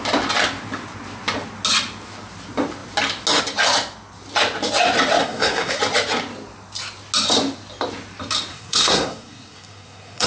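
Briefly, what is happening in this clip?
Spatula scraping and clanking against a wok while stir-frying rice vermicelli with greens, in irregular strokes and knocks.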